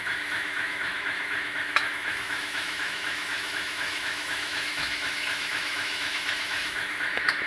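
Steady mechanical hum and hiss with a fast, even flutter, broken by two light clicks, about one and a half seconds in and near the end.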